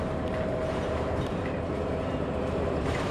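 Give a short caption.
Inside a 2008 New Flyer D40LF diesel city bus under way: steady engine and drivetrain drone with a constant whine over road noise.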